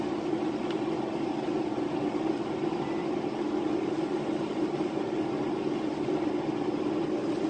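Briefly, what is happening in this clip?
Beef filling simmering in broth in a cast-iron skillet while a wooden spatula stirs it, over a steady low hum.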